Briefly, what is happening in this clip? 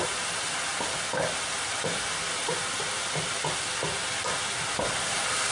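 Wooden spatula stirring diced kohlrabi, zucchini and bread cubes in a stainless steel pot, knocking and scraping against the pot.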